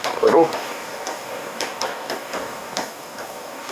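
Chalk writing on a chalkboard: faint, irregular ticks and taps as the chalk strikes and drags across the board.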